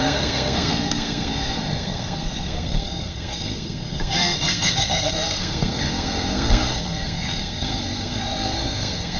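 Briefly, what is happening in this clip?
Off-road dirt bike engine revving up and down in repeated rising and falling surges as it is ridden over a rough trail.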